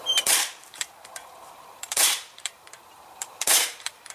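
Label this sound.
BB pistol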